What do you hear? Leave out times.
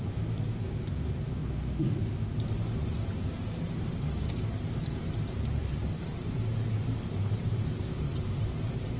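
A steady low rumble, with scattered light clicks and rustles as plastic wiring connectors and corrugated wire loom are handled inside an outboard motor's engine bay.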